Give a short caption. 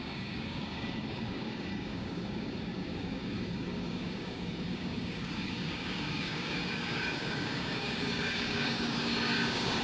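Airbus A330-223F freighter's twin Pratt & Whitney PW4000 turbofans at takeoff thrust during the takeoff roll.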